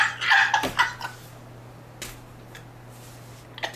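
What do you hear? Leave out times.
A man laughing hard.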